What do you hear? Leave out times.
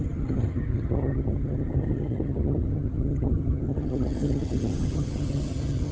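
Wind blowing across the microphone outdoors.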